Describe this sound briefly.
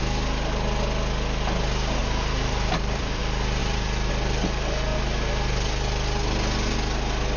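Engine of an EGN EG360 mini skid steer running steadily under work while it scoops and carries a bucket of debris, with a few short knocks along the way.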